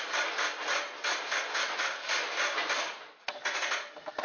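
Fast, even rubbing or scraping strokes on a hard surface, about four a second, for about three seconds, then a few sharp clicks and taps.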